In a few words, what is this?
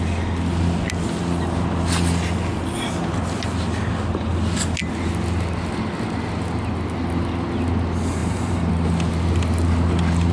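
engine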